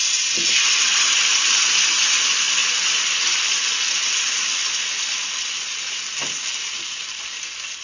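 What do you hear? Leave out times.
Rice-flour batter frying in a hot oiled pan.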